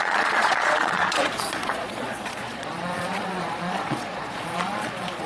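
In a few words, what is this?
applause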